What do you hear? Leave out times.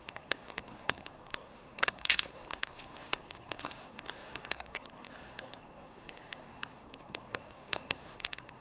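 Small campfire of split wood and feather sticks crackling and popping in sharp, irregular bunches as it slowly catches; the wood is fairly moist, which can be heard in the fire.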